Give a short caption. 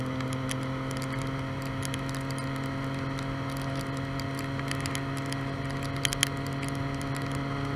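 Triumph Street Triple R's 675 cc inline-three engine droning at a steady cruise under a hiss of wind.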